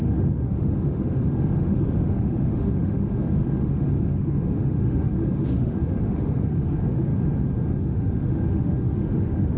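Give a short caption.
Steady in-flight cabin noise of a Boeing 767-300 heard beside the wing: a constant low rush of engines and airflow with a thin steady whine over it, the flaps extended for the approach.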